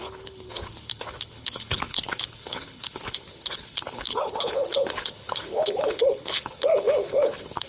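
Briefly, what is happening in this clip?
Outdoor rural ambience.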